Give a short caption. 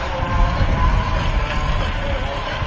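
Engine-like buzzing from a homemade noisemaker set against a BMX bike's wheel as it rolls, its pitch wavering a little, over wind rumble on the microphone.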